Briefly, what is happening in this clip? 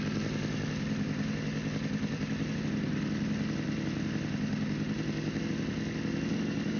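Ducati Panigale V4 Speciale's V4 engine idling through an Akrapovic full titanium exhaust.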